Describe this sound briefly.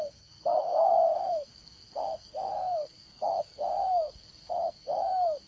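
Spotted doves cooing.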